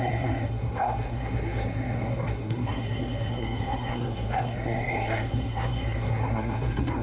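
A sedated dog whining and whimpering in short high-pitched calls, the loudest about a second in. A faint steady high tone sounds twice in the middle, over a low steady hum.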